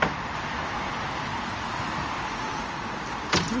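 Steady background hiss of room tone, with one faint click shortly after the start.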